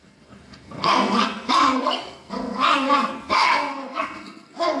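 A Yorkshire terrier barking and growling in a run of about five short vocal sounds with wavering pitch, starting about a second in.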